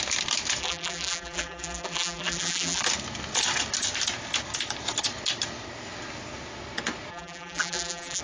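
Metallized anti-static bag crinkling and crackling as it is opened and a small buck converter board is taken out. Dense crackling for about six seconds, then a few scattered clicks.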